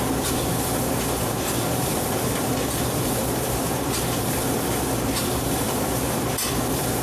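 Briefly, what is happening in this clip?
Old Whirlpool/Kirkland gas clothes dryer running.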